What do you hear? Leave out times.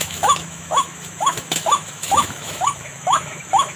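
White-breasted waterhen call used as a lure.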